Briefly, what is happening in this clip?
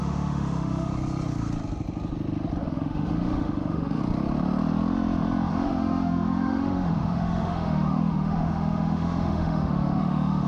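Dirt bike engine running while riding a trail, heard close up from the rider's position, its note rising and falling as the throttle is worked.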